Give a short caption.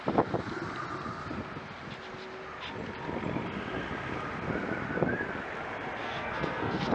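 Wind rushing over the microphone of a bicycle-mounted camera while riding in car traffic, with a few sharp knocks.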